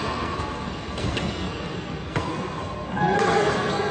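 Badminton rackets striking a shuttlecock in a doubles rally: a few sharp hits, roughly a second apart.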